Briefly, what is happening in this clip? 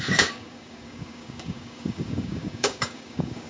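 Stainless steel bowls knocking and clanking against the counter as they are handled.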